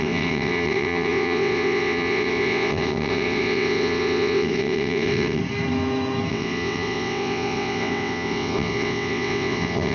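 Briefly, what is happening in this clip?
Langmuir Systems MR-1 gantry CNC mill's spindle at 8,000 rpm driving an end mill through a full-width slot in aluminum: a steady, high machining whine.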